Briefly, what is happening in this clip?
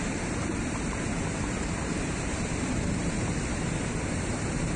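Wind blowing on the microphone over open harbour water: a steady rushing noise with water lapping.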